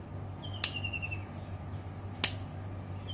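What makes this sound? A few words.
bird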